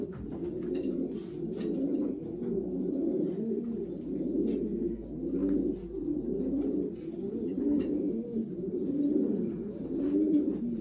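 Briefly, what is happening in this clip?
A loft full of racing pigeons cooing, many overlapping coos with no break, with a faint click now and then.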